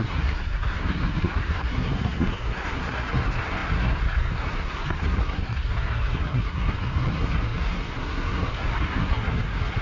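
Wind buffeting the microphone of a rider on a moving mountain bike: a loud, steady rush with a heavy low rumble.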